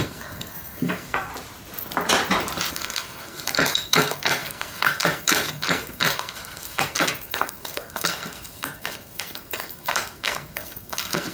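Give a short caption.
A deck of baralho cigano cards being shuffled by hand: a rapid run of papery flicks and slaps as the cards slide against each other, thinning out later.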